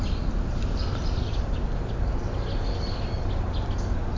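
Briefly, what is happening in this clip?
Outdoor ambience: a steady low rumble with scattered faint high chirps of small birds.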